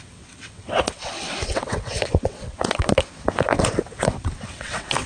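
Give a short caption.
Handling noise: irregular sharp clicks, taps and rustling from hands fiddling with a bare circuit board and its loose wires.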